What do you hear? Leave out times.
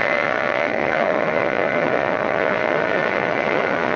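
Toyota Corolla Levin race car's engine at high revs, heard from inside the cabin.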